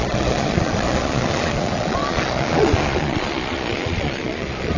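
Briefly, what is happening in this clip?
Ocean surf: waves breaking and foaming in steadily, with wind noise on the microphone.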